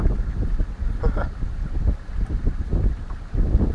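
Wind buffeting an action camera's microphone: a gusty low rumble that rises and falls unevenly.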